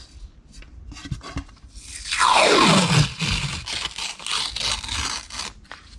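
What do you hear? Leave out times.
Masking tape handled by hand: soft crackling and crinkling.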